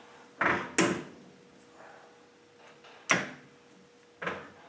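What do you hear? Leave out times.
Enco metal lathe's headstock gear-selector levers being shifted into the top speed range.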